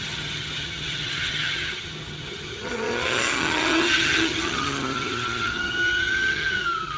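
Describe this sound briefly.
Motorcycle engine running under way, heard from the rider's camera.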